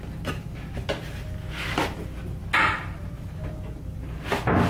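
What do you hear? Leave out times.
Cardboard box being opened by hand: scattered rustles, scrapes and soft knocks as the flap is lifted and the inner sleeve and carrying case slide out.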